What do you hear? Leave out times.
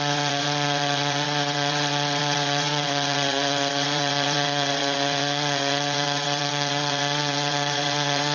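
Clone chainsaw with a 36-inch bar and full-chisel chain held at full throttle, cutting steadily through a green hardwood log. The engine note stays steady under load the whole time.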